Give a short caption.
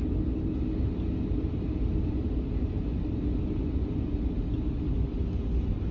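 Airbus A321neo cabin noise while taxiing.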